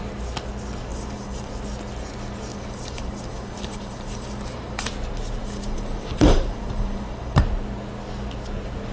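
Baseball cards being flipped through by hand: faint scratchy slides and flicks of card stock. A sharp knock comes about six seconds in and a lighter one a second later.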